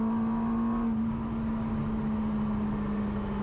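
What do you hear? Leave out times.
Yamaha R1 inline-four motorcycle engine in a classic Mini, heard from inside the cabin as the car is driven hard.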